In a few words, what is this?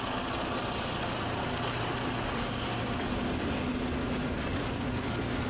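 freight train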